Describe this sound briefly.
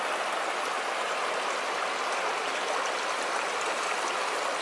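Steady hiss of water: drips and trickles from ice-draped rock.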